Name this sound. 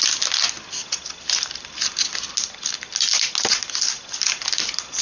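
booster pack wrapper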